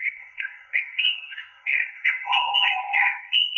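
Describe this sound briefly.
Yellow-vented bulbul (trucukan) singing: bubbly runs of quick chattering notes.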